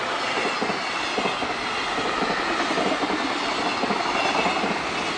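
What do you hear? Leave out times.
A long JR Freight container train passes at speed.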